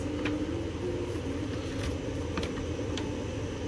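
Steady whir of a room air purifier's fan, with a few faint ticks of paper being handled.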